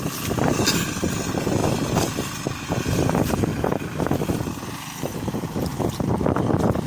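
Yamma 12 hp engine on a turtle tiller (hand tractor) running as it churns a flooded rice paddy. Under it is a rough, uneven rumble that rises and falls.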